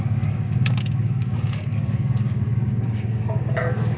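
A motor or engine running steadily with a low, fluttering hum, with a few faint metallic clicks over it.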